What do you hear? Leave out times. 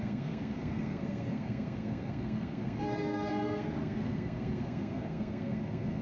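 Indonesian GE U20C (CC203-class) diesel-electric locomotives running with a train.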